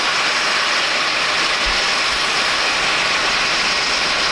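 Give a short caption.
GWR 94xx-class 0-6-0 pannier tank steam locomotive with steam escaping in a loud, steady hiss.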